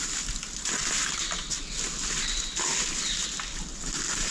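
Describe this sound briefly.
Footsteps crunching through dry fallen leaves and twigs on a forest path: an irregular crackle of steps.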